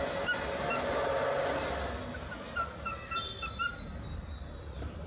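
Pet cockatiel chirping: one loud short chirp just after the start, a few quieter chirps, then a quick run of soft chirps in the middle.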